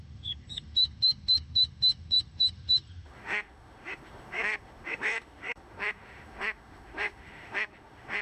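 Ducklings peeping in a quick run of about ten high, even peeps, then a duck quacking in short calls about twice a second.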